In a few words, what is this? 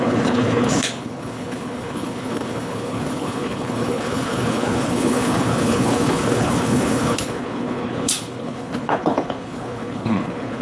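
torch lighter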